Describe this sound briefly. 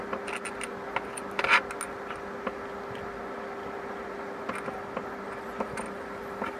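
Light clicks and clinks of metal rings being set on and moved about a wooden slice jewellery stand, over a steady background hum.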